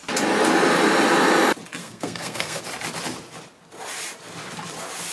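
Cordless handheld vacuum cleaner switched on, running steadily for about a second and a half with a faint rising motor whine, then cut off abruptly. After that comes a quieter, irregular scratchy rustle of a lint roller's sticky sheet rolled over fabric.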